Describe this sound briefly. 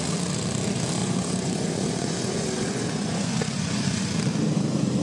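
Several Briggs & Stratton Raptor single-cylinder go-kart engines racing together on a dirt track, a steady, loud engine drone.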